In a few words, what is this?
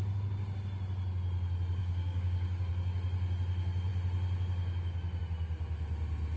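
locomotive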